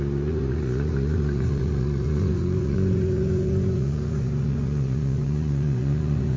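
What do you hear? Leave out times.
Yamaha XJ6 Diversion's 600 cc inline-four engine idling steadily through an aftermarket end-can exhaust.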